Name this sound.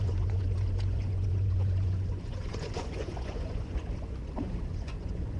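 boat engine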